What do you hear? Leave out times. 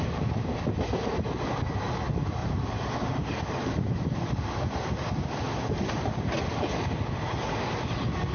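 Passenger express train running at speed, heard from inside a coach at an open window: a steady rolling rumble of steel wheels on rail with faint clicking mixed in.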